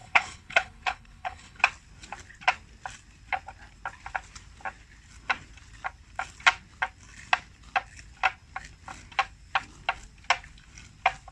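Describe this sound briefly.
Water buffalo grazing.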